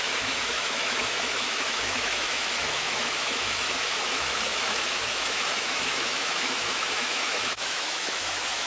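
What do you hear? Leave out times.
Small waterfalls and a creek splashing over sandstone ledges: a steady rush of falling water.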